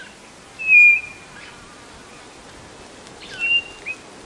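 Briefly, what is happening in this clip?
White-bellied nothura (codorna-do-nordeste) calling.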